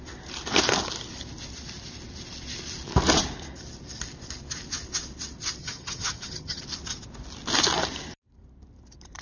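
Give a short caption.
Silicon carbide grit being sprinkled from a plastic bag and pressed by hand into wet epoxy on a pistol grip: quiet gritty rustling and scraping.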